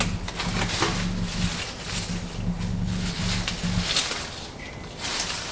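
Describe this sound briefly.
Leaves rustling and stems snapping as plants are picked by hand from a vertical tower garden, with a few sharp snaps.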